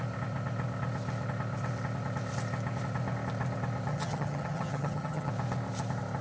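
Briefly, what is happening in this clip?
Two-stroke paramotor engine idling steadily.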